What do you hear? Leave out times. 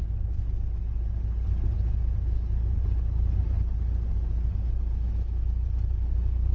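Cessna 172's piston engine and propeller running at low taxi power, a steady low drone heard inside the cabin.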